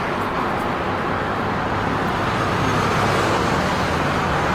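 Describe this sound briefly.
Steady road traffic noise.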